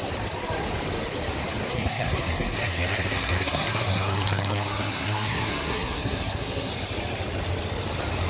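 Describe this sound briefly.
City street noise with passing motor traffic.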